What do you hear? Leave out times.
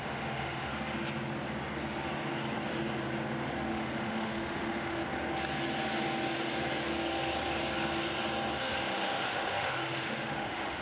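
Long Island Rail Road bi-level passenger coaches rumbling along the platform. After a cut, a DE30AC diesel locomotive runs with a steady drone.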